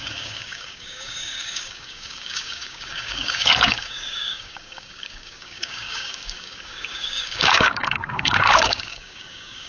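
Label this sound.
water splashing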